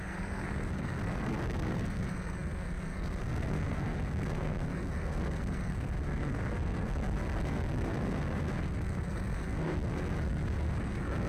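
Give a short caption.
DJI Phantom quadcopter's four motors and propellers buzzing loudly, heard from a camera mounted on the drone itself, with propeller wash rushing over the microphone.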